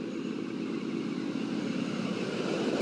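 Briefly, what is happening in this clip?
XPT diesel passenger train arriving at a platform, its leading power car passing close.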